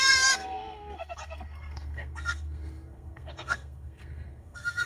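Newborn goat kid bleating: a loud, high, quavering bleat at the start, then a lower call right after it, then a few fainter short bleats spread through the rest.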